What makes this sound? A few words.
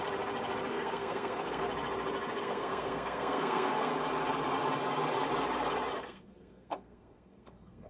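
serger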